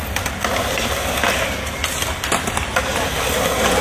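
Skateboard wheels rolling, a steady low rumble, with several sharp clacks of the board.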